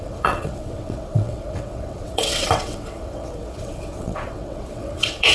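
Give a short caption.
Wooden spoon tossing salad in a ceramic serving dish.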